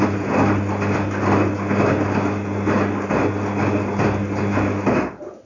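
Daewoo DWD-FT1013 front-loading washing machine in its wash cycle, the drum tumbling the laundry through water: a steady hum under swishing and sloshing that swells every second or so. The sound cuts off suddenly about five seconds in.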